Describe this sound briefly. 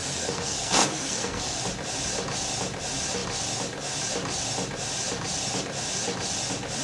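Inkjet printer printing a page of photos: the print head carriage sweeping back and forth in a steady, even rhythm, with three sharp clicks along the way.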